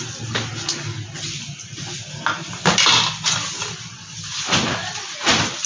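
Hand mixing a shredded potato and chicken pakora mixture with flour and spices in a steel tray: squishing and scraping of the food against the metal, loudest about two and a half seconds in, with a few more sharp scrapes near the end.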